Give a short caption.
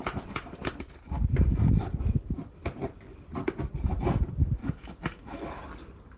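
Wooden stick stirring glue, baking soda and lens fluid into slime in a plastic margarine tub: irregular clicks and scrapes of the stick against the plastic, with a few dull bumps from the tub being handled.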